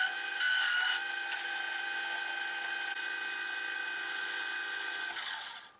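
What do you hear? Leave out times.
CQ9332A metal lathe running, its drive giving a steady whine of several held tones while the tool turns metal.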